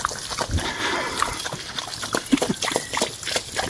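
Dog lapping and biting at a thin jet of water from a garden hose: quick, irregular wet smacks and slurps, with the water spattering.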